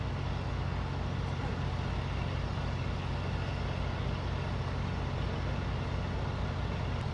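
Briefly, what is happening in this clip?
Heavy truck engine idling steadily, a low even hum.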